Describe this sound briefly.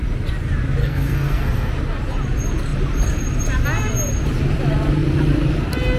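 Street traffic going by, a steady low rumble of cars.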